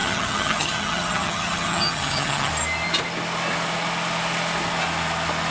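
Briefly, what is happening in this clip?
Heavy diesel construction machinery running: a mini Komatsu bulldozer and a dump truck working.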